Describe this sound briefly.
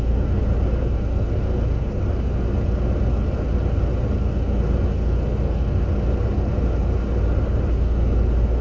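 Car driving along: a steady low rumble of road and engine noise, with a faint even hum.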